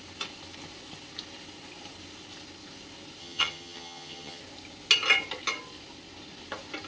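Puris deep-frying in hot oil in a kadhai: a steady faint sizzle, with a few short clicks about three and a half seconds in and a small cluster of them about five seconds in as the puri is turned.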